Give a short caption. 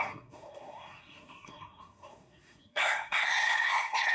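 Roosters of the pelung, ketawa and bangkok crossbred lines crowing.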